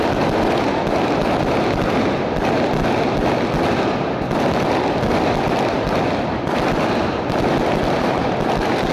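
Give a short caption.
Aerial fireworks bursting in a rapid barrage.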